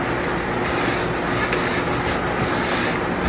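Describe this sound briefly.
A towel rubbing and wiping around the inside of an electric smoker's non-stick metal pot, a steady scrubbing sound with faint repeated strokes, clearing out greasy residue.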